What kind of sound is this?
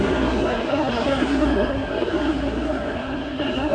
Sound effects > Vehicles
Tram00075360TramPassingBy
city, field-recording, tram, tramway, transportation, vehicle, winter